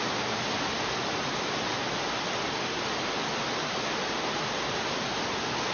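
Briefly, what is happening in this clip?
Steady rain falling on a wet concrete yard: an even, unbroken hiss.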